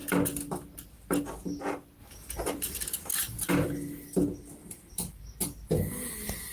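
A string of metal clinks and knocks as an old exhaust pipe on a Honda CB750 is worked loose from its mounting bolt. Several of the knocks carry a short ringing note from the pipe, and the loudest comes a little over three seconds in.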